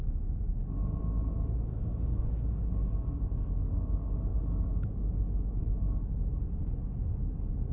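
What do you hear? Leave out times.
Steady low rumble of a pickup truck driving, heard from inside the cab: engine and tyre noise on the road.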